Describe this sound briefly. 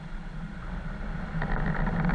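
Off-road vehicle driving along a muddy, rutted track.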